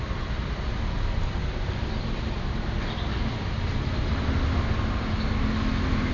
萬壽路二段, Wandan Township - Traditional market entrance
Traditional market entrance, Hot weather, traffic sound, Beside the store where lunch is sold
Binaural recordings, Sony PCM D100+ Soundman OKM II